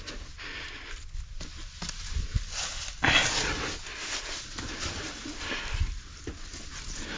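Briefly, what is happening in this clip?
A rock climber's breathing and the scuffing of hands and clothing against sandstone as he pulls up the cliff, close to the microphone. Irregular bursts of hiss and a few sharp scrapes sit over a steady low rumble.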